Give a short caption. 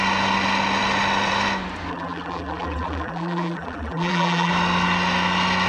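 Toyota Altezza's 1G-FE straight-six running through an Apexi aftermarket exhaust, heard close at the tailpipe.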